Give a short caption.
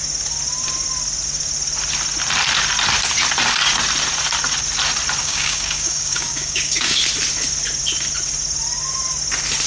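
A group of rhesus macaques feeding and scuffling: bursts of rustling and scuffles.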